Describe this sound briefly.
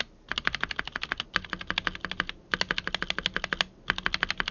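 Steady fast typing on a Platinum PT990 custom mechanical keyboard built with an aluminium plate, Prevail Nebula switches, TX stabilisers and GMK keycaps.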